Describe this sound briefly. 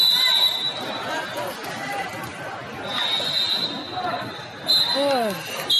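Many voices talking at once across a large, echoing hall, with several short high-pitched tones heard over them.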